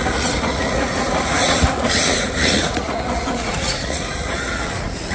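Electric motor and gear drive of a radio-controlled rock crawler whirring faintly and unevenly as it crawls over concrete rubble.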